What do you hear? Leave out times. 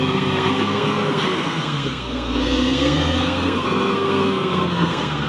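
Caterpillar D6R XL crawler bulldozer's diesel engine running hard while it pushes earth.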